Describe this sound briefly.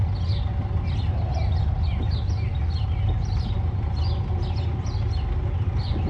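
Benelli TRK 502X parallel-twin engine running steadily at low revs while the motorcycle rolls along a dirt track.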